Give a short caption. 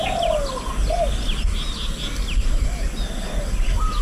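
Doves cooing in repeated short phrases of a few falling notes, with smaller birds chirping higher up and a steady low rumble underneath.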